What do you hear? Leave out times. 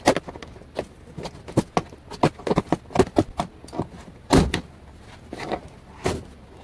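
Box cutter blade cutting through the hard plastic lid of a Sterilite storage tote: irregular scraping crackles and sharp clicks as the blade is worked along.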